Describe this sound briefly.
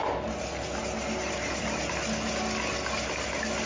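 Cottage cheese going from its tub into a stainless steel bowl of beaten eggs, with two knocks.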